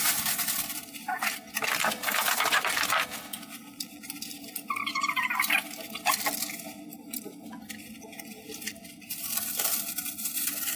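Light rustling of plastic packaging and scattered clicks and taps as plastic weather-station parts are handled and set down, in short bursts, with a brief squeak about four and a half seconds in.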